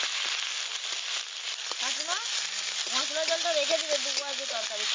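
Ginger, green chilli and cumin paste sizzling in hot oil in a metal wok, a steady hiss, while a metal spatula stirs and scrapes it against the pan with light clicks.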